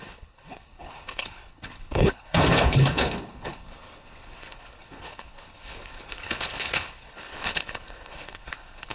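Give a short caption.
Footsteps and brush crackling through dry leaves and twigs as cut firewood log rounds are handled.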